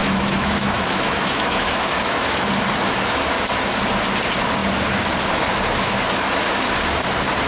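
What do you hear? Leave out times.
Steady rain falling.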